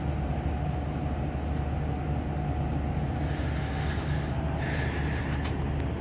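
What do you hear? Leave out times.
1993 Chevy Silverado's supercharged 5.7 L V8 idling steadily.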